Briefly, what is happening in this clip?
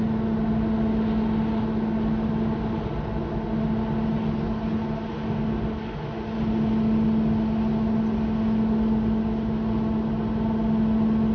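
Steady machinery hum with a strong, constant low tone and a rumble beneath, typical of a large ship's onboard engines and ventilation heard from the deck. It swells and dips slightly but never changes pitch.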